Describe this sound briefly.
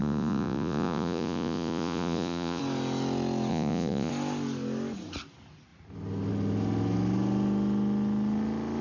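Turbocharged LS V8 engines in Chevrolet pickup drag trucks running at full throttle, engine pitch climbing.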